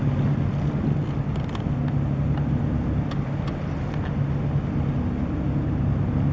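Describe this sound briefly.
Low, steady drone of ship engines, a large vessel with its tug under way, over wind and water noise.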